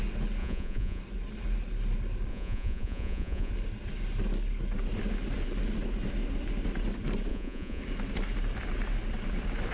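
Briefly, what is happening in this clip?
Wind rushing over the microphone of a camera riding on a mountain bike going down a trail, with a heavy rumble and many quick clicks and rattles from the tyres and bike over rough ground.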